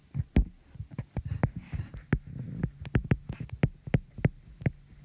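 Stylus tip tapping on a tablet's glass screen during handwriting: a quick, irregular run of sharp taps, about five a second, over a faint steady hum.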